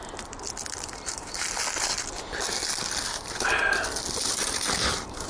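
Aluminium foil being peeled and crinkled off a glass beer bottle: an irregular crackling rustle that starts about half a second in and dies away near the end.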